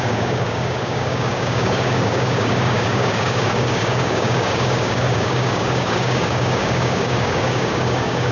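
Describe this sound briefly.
A small tugboat's diesel engine running with a steady low drone, over the broad rush of tidal rapids.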